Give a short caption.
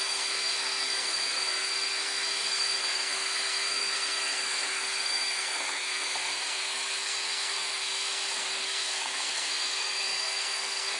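Two-stroke chainsaw held at high revs at a steady pitch while its bar carves into a wooden post.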